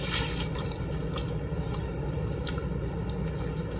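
Someone chewing a mouthful of chicken sandwich, with faint soft mouth clicks now and then, over a steady low background hum.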